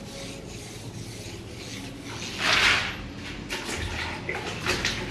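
Rubbing and scraping: one louder swish about two and a half seconds in, then a few short scrapes.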